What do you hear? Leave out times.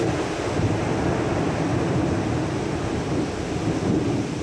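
Heavy summer rain pouring steadily onto trees and ground.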